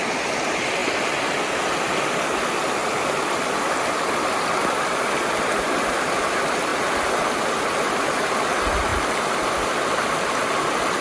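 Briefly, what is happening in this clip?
Shallow river running over a rocky bed: a steady rush of water.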